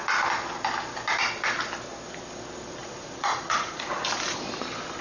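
Metal kitchen tongs clicking and clinking against a glass baking dish as they work a brisket: a quick run of sharp clicks in the first couple of seconds, a pause, then a few more about three and a half seconds in.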